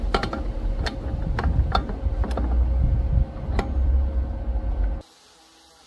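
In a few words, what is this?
tools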